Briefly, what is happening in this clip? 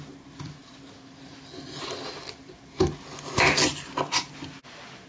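Chef's knife cutting a peeled carrot on a wooden cutting board.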